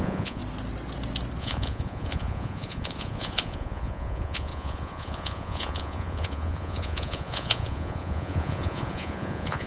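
Wrapping paper being folded and creased by hand around gift boxes: many light, crisp, irregular clicks and rustles over a low hum.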